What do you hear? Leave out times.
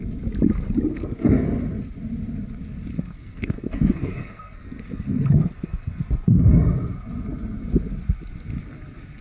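Water moving against an underwater camera housing as a diver swims: repeated low swishing swells and dull bumps.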